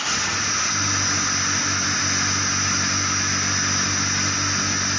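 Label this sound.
car engine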